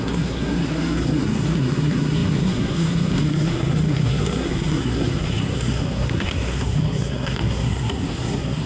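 Steady low engine hum, a little louder in the middle, with a few faint clicks near the end.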